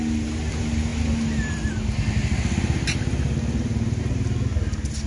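A motor vehicle engine running close by: a low, rapidly pulsing rumble with a steady hum, and one sharp click about three seconds in.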